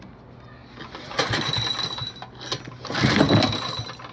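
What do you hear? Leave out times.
Recoil pull starter on a 2014 Power Devil lawnmower's 3.5 hp overhead-valve petrol engine being pulled several times.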